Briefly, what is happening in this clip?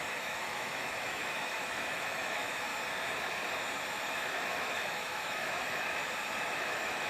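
Electric heat gun blowing hot air steadily at full heat, a constant airy whoosh with a faint steady whine.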